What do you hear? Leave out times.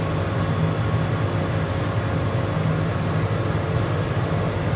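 L-type heat shrink packaging machine running steadily, a continuous low mechanical hum and whoosh with a faint steady tone above it.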